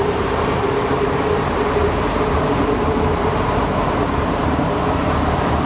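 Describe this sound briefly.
Alstom NS-93 rubber-tyred metro train running through a tunnel, heard from inside the car: a steady rumble of running noise with a motor tone that slowly drifts upward in pitch.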